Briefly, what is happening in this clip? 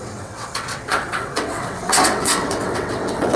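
Workshop handling noises: scattered knocks and clicks.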